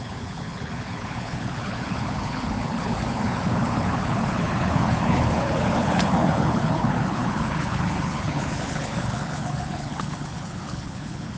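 A motor vehicle passing by: its noise swells over about six seconds, peaks, then slowly fades away. A few sharp ticks come through in the second half.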